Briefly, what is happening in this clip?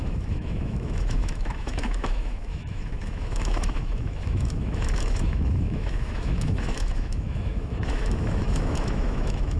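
Mountain bike descending a dry dirt trail at speed: wind buffeting the camera microphone over the rumble of knobby tyres on dirt, with frequent short rattles and clacks from the bike over bumps.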